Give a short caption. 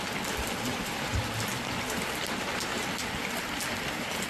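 Rain falling, faint: a steady hiss with single drops ticking sharply now and then.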